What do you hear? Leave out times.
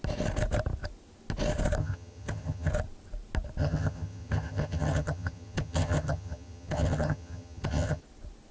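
A wooden ear pick scratching and scraping at a microphone's mesh capsule up close, making mock ear-cleaning sounds.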